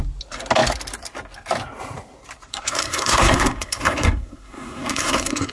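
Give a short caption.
Plastic centre dashboard fascia of a Land Rover Freelander 2 being pulled free of its push clips: a run of irregular plastic clicks, snaps and knocks.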